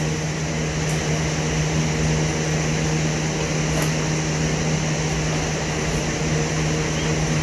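A steady low machine hum, like a fan or other running appliance, holding one constant low tone, with a few faint ticks.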